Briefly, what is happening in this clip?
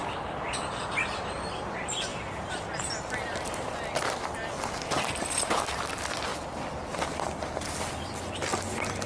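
Footsteps on gravel track ballast.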